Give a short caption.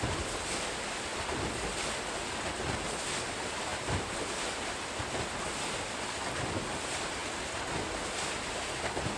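Water rushing and churning through an Archimedes screw hydro turbine as it turns, a steady rush with frequent short splashes.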